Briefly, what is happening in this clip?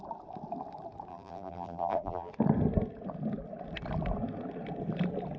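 Muffled underwater sound recorded by a submerged camera: a continuous wash of water with gurgling and bubbles.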